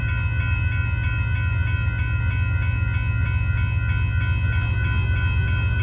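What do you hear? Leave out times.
Railroad grade-crossing warning bell ringing in a fast, steady, even rhythm while the crossing gates are down, over a steady low rumble.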